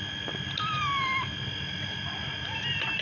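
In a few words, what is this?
cat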